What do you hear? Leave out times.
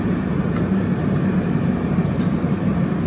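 Steady low mechanical drone of a commercial kitchen's fans and equipment, with no change in level.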